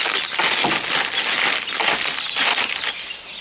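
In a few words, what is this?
saw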